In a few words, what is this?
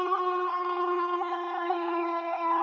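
siren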